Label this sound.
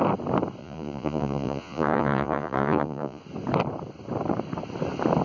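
wind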